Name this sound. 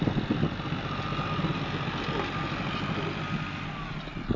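tractor engine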